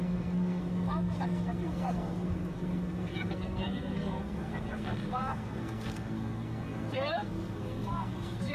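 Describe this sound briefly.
A motorboat's engine running with a steady low drone under the noise of the hull on the water.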